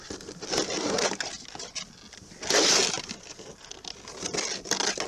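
Rustling and scraping handling noise with scattered clicks and knocks on a plastic kayak deck. A louder rush of noise comes about three seconds in.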